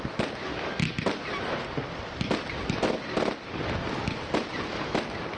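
Fireworks display: aerial shells bursting in an irregular series of sharp bangs, over a continuous noisy background.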